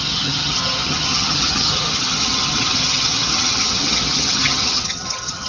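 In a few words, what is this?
water splashing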